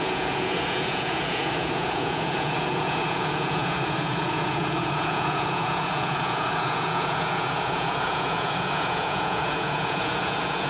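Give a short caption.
Airbus A320-family airliner's twin jet engines running at low taxi power: a steady whine over a broad rumble, the whine drifting slowly in pitch as the aircraft rolls past.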